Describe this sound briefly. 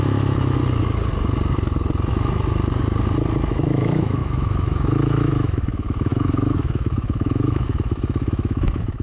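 Yamaha YZ450F dirt bike's single-cylinder four-stroke engine under way on a trail, its revs rising and falling steadily as the throttle opens and closes.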